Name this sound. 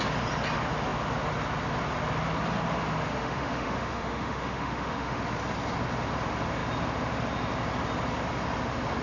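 crawler tractor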